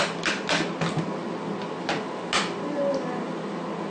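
A toddler banging on a plastic high-chair tray and bowl, making a quick run of sharp taps, about four a second. The taps fade after about a second, and two more come a couple of seconds in.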